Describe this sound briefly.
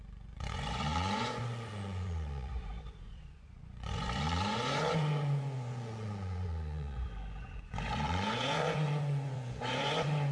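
Mercedes-Benz C-Class engine heard through a Fi Exhaust valved exhaust with the valves open. It idles.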